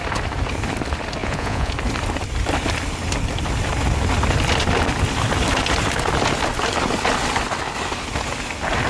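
Mountain bike rolling down a rough, hand-cut dirt trail: tyres crunching over dirt and rock with a patter of clicks and rattles, thickest and loudest about halfway through, over a steady low rumble.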